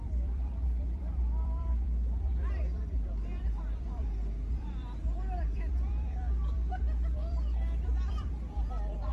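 Several young children's voices and squeals from inside an inflatable bounce house, over a heavy, steady low rumble that is the loudest sound.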